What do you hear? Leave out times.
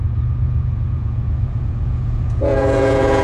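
Diesel freight locomotive's multi-note air horn sounding two long blasts.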